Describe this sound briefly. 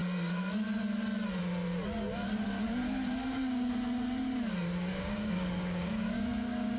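FPV quadcopter's brushless motors and propellers whining, the pitch rising and falling with the throttle.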